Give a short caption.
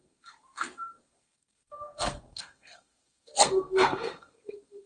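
A rabbit nibbling a small piece of dry bread held out to it.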